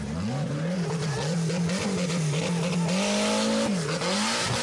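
Off-road buggy's engine revving up and down over and over, then held high and loud as it drives through a water pit and claws up a muddy bank. A rising hiss of spraying water and mud from the spinning tyres builds over the last couple of seconds.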